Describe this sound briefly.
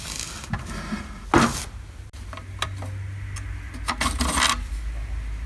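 Steel drill bits clinking and scraping in a metal drill-bit index case as a hand picks one out, with a few sharp metallic clicks.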